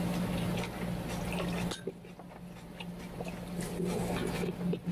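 Chopsticks stirring in a steel pot of cold soy-milk broth and lifting noodles out, with short wet clicks and drips about four to five seconds in, along with chewing. A steady low hum stops abruptly about two seconds in.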